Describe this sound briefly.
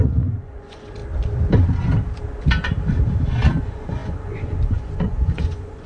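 Irregular metal knocks and clunks as a steel bar is levered around a car tire's bead to pry it off a steel rim on a homemade manual tire changer.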